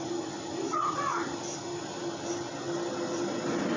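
A steady low hum, with one short call about a second in.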